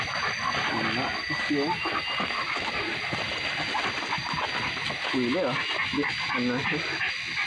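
Hunting dogs giving short, scattered whines and yelps.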